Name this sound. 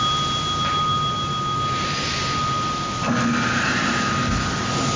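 bell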